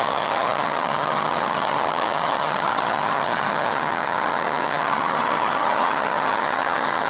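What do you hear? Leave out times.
Traffic of lorries going past, the noise swelling and fading as each passes.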